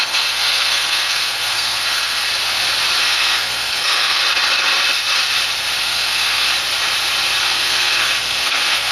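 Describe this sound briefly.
Air carbon arc gouging: a copper-coated carbon rod arcing on steel while a jet of compressed air blows the molten metal away, a loud steady hiss.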